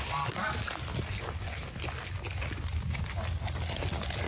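Goats eating popcorn from a plastic crate: crunching and rustling of popped corn as they nose and chew through it, with a couple of short calls in the first half-second.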